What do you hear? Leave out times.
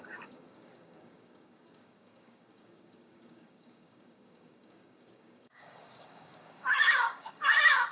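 Yellow-headed amazon parrot calling: two pairs of loud, harsh calls.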